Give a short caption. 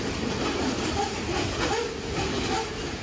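Canadian National freight train cars rolling past at speed, a steady loud rumble with steel wheels clicking and clattering over the rails throughout.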